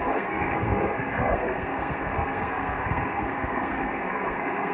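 Static and hiss from an HF ham radio transceiver's speaker on a single-sideband net, steady and cut off above the voice range, with faint garbled voices under the noise.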